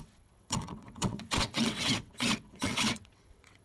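Cordless DeWalt driver run in a quick series of short trigger bursts, backing out the bolts that hold a rear wiper motor to the liftgate.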